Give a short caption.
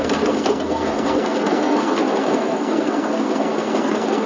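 Steady, fast mechanical rattling with a constant low hum underneath.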